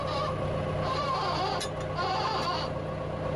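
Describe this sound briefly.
Tractor engine idling steadily.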